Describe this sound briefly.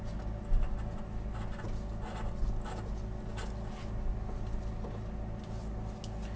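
Light rustling and scraping as hands work a plastic oil funnel and a paper shop towel at an engine's oil filler.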